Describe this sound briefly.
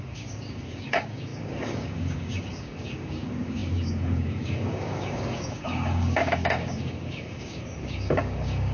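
Sharp metal clinks, about six scattered single strikes, as an adjustable wrench works the heat-loosened rear axle nut of an electric kick scooter, over a low background rumble.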